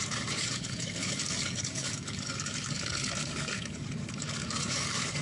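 Car engine running, heard from inside the cabin as a steady low rumble, with uneven rustling and hiss on top.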